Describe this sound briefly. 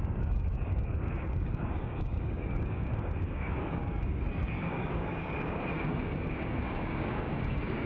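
Ilyushin Il-76 four-engine turbofan jet flying overhead: steady jet engine noise with a high whine that slowly falls in pitch.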